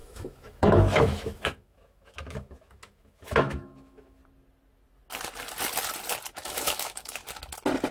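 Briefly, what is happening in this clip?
Clear plastic bags around model-kit sprues crinkling as they are handled, in irregular bursts with short pauses.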